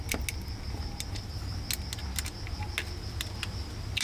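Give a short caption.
Scattered sharp clicks and light knocks, a dozen or so at irregular intervals, over a steady high-pitched insect drone and a low rumble.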